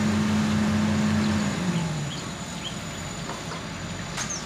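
Hitachi Zaxis 200 excavator's diesel engine running at a steady high speed, then winding down to a lower idle about two seconds in, its hum dropping in pitch and getting quieter.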